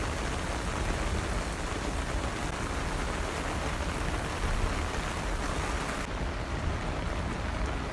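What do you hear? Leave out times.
Heavy rain pouring steadily.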